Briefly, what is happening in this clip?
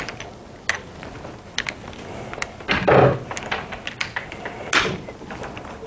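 Small scattered clicks and taps of a plastic throttle housing and cam being handled and fitted together by hand.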